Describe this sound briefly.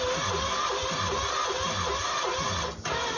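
Kohler K241S single-cylinder engine on a gas-powered air compressor cranked by its electric starter, with two short breaks in the cranking.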